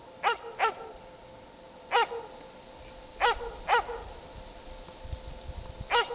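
A jämthund (Swedish elkhound) barking: eight short, sharp barks in small groups of one to three, a second or two apart, over a faint steady hum.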